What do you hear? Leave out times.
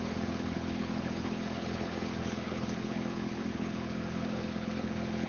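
1965 Lawn-Boy model 5233 mower's two-stroke engine running steadily, with its freshly rebuilt piston, cylinder and crank.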